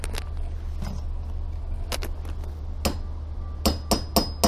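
Sharp metal-on-metal clicks and taps as a screw extractor (easy out) is worked into a drilled-out nozzle bushing in an injection sprayer block: a few scattered clicks, then a quick run of about four taps a second near the end, over a steady low hum.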